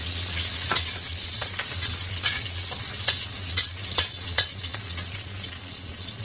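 Diced beef sizzling in hot oil in a wok, stirred with a steel ladle that scrapes and clicks against the pan every so often.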